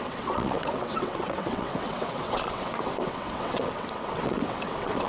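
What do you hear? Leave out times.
Four-wheel drive driving over a rough dirt track, heard from inside: a steady drive noise of engine and tyres with the body and load rattling. Scattered sharp knocks and clunks come through it.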